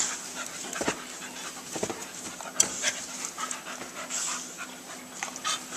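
A dog panting in soft breaths every second or so, with small clicks and rustles of movement on bedding.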